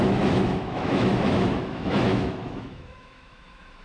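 A train passing, loud at first and then fading away about three seconds in.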